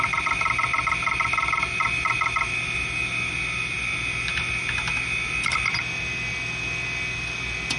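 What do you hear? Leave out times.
Lid-off Kalok KL-320 MFM hard drive, damaged and running on three heads with its top arm cut off.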